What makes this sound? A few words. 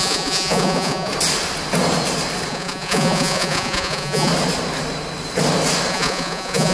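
punch press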